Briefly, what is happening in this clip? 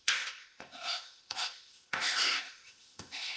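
Kitchen knife scraping across a cutting board.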